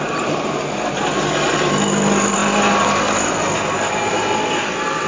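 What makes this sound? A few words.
vehicle engine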